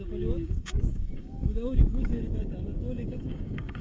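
Wind buffeting a helmet-mounted action camera's microphone in a gusty low rumble, with voices talking over it.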